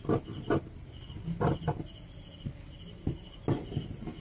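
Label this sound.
scissors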